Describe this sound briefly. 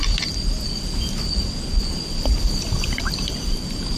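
Muffled underwater sound of moving water against the microphone.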